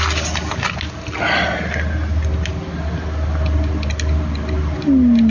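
Utility knife blade scraping and cutting into a worn rubber handlebar grip, with small clicks and short scratches. About four and a half seconds in, a vehicle engine hum comes in louder, dropping in pitch and then holding steady.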